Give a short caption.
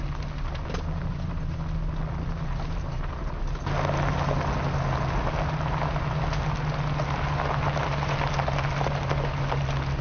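Pickup truck driving slowly over a rough gravel road: a steady engine hum, with the tyres crunching and popping on loose stones.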